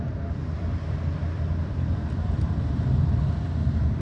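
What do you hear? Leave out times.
Car engine and road noise heard from inside the cabin on a winding mountain road.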